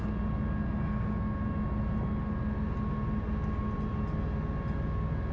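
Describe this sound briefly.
Steady machine drone with a constant hum, and a few light clicks of chain and tarp hooks being handled.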